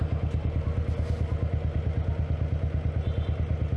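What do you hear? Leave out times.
Motorcycle engine idling close by, a steady, rapid low thumping beat that holds even throughout.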